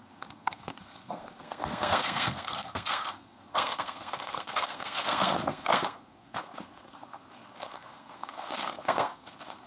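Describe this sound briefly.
Paper instruction leaflet and cardboard box being handled: irregular crinkling and rustling in bursts, with a few sharper taps.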